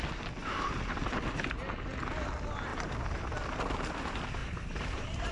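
Mountain bike descending a rough, rocky dirt trail at race speed: a steady rush of wind on the microphone over the rattle of the bike and tyres, with many sharp knocks from rocks and roots.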